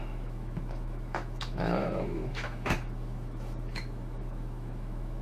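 A handful of light metallic clicks and taps as a small screwdriver probes and prises at the edge of the plated die-cast back plate of an old dial lock, trying to find out whether it is press fit. The sharpest click comes about two and a half seconds in, over a faint steady hum.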